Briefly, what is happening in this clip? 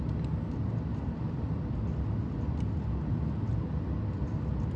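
Boeing 737 MAX 9 cabin noise at a window seat. It starts as a steady cruise hum with a faint constant tone.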